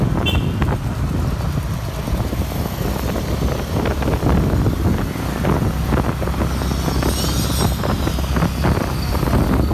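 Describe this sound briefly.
Motorcycle engine running steadily while riding through town traffic, with wind buffeting the microphone.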